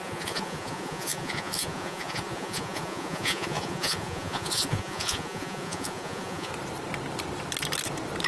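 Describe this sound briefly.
Irregular small clicks and crackles of thin aluminium foil being pinched and creased with metal tweezers, coming in scattered clusters over a faint steady hiss.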